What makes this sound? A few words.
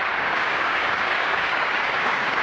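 applause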